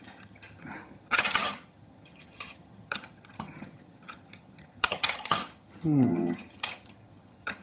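Loose coins clinking and clattering in scattered clicks as a hand picks through a pile of change, with a denser run of clinks a little past halfway. A short falling hum of a man's voice follows that run.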